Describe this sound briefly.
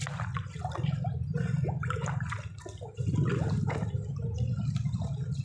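Water dripping and splashing off a wet monofilament fishing net as it is hauled by hand out of the lake into a small boat: irregular small drips and patters.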